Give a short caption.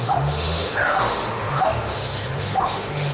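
Birds calling.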